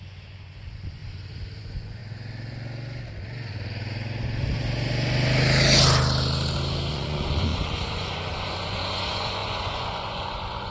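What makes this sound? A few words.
motorcycle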